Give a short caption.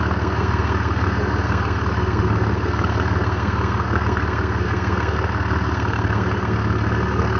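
Dodge Ram pickup's engine: a few clicks and knocks.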